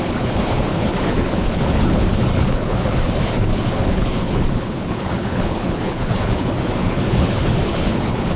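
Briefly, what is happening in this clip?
Hurricane-force wind blowing in a loud, steady rush that swells and eases a little, with gusts buffeting the microphone.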